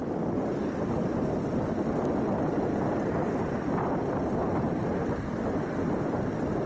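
Twin-engine jet airliner on the runway, its engines giving a steady, loud rumble as it rolls toward the listener, with wind buffeting the microphone.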